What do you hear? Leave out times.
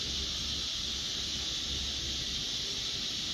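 Steady, loud hiss of rushing air from an inline magnetron sputtering glass-coating line, starting abruptly, with a low machine hum underneath for most of it.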